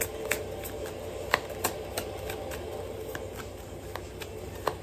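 Tarot cards being shuffled by hand: a run of light, irregular clicks and taps, over a faint steady hum.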